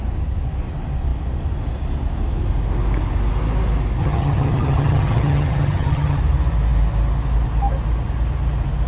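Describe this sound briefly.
Steady low rumble of a vehicle's engine and road noise while moving slowly in traffic.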